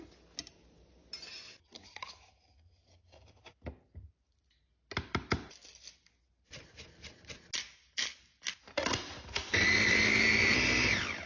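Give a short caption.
Kitchen cooking sounds: a zucchini falafel patty frying in olive oil in a stainless steel pan, with scattered clinks and knocks of metal utensils against the pans.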